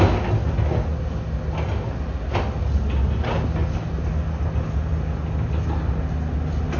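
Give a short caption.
Caterpillar hydraulic excavator's diesel engine running steadily under load as it digs, with the bucket knocking and clattering against soil and rock several times.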